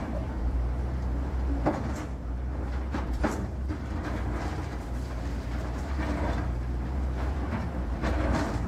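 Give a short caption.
Hyundai crawler excavator's diesel engine running steadily while its arm tears into a house, with irregular cracks and crashes of splintering timber and falling debris throughout.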